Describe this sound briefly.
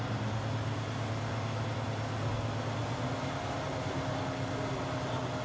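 Truck engine running steadily: a constant low drone with no change in speed.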